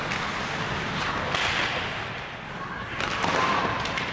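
Ice hockey play: several sharp cracks of sticks on the puck and the puck against the boards, over a hiss of skates scraping the ice that swells about one and a half seconds in and again near the end.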